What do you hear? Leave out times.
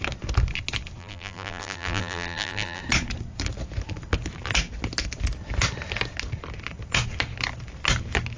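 Plastic planner pages and a stencil being pressed onto and pulled off the rings of a disc-bound planner: irregular sharp clicks and snaps, with some rustling of paper and plastic.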